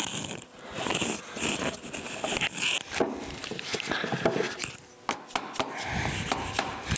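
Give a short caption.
Red soft-faced mallet tapping a ball bearing into its bore in the lathe's gearbox case.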